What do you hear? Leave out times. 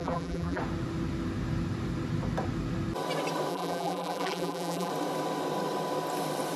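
Kitchen clatter: scattered clinks and knocks of pots, dishes and utensils being handled, over a steady background hum.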